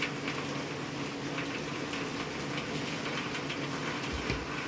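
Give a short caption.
Steady rain falling on wet pavement and puddles, with a low, steady mechanical hum underneath.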